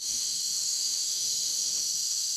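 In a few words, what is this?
hiss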